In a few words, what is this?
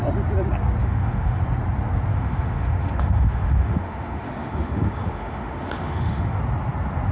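golf swing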